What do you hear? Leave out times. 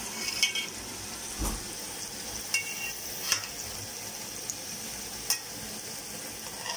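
Pork belly pieces deep-frying in hot oil in an aluminium pot, a steady sizzle.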